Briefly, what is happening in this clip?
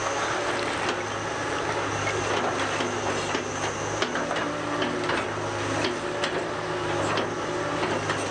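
Cat 245B excavator working broken rock: a steady heavy diesel drone with a thin high whine over it, and frequent irregular clatter and knocks of rock.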